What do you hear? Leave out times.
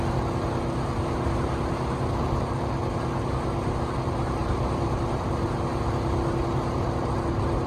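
Speedboat's engine running steadily under way: a constant drone with an even rushing noise over it.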